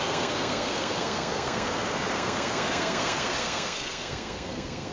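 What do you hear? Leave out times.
Ocean surf.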